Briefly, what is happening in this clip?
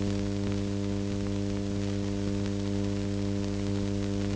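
Steady electrical hum with hiss on a silent stretch of old newsreel soundtrack.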